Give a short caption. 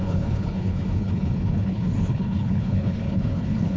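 Freight train passing close by.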